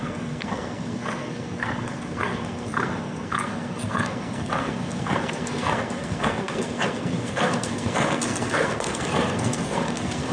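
Hoofbeats of a ridden horse moving at a steady gait over the sandy footing of an indoor arena, an even rhythm of about two beats a second. The beats grow louder about two-thirds of the way through as the horse passes close.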